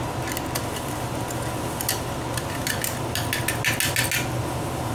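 Metal utensils clinking against a small ceramic bowl while spices are measured in: one click about two seconds in, then a quick run of sharper clinks over the next second and a half.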